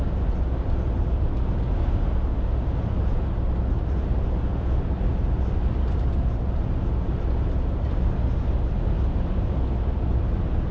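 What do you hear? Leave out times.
Scania R450 lorry's 13-litre straight-six diesel and road noise while driving: a steady, even low drone with no changes in speed or gear.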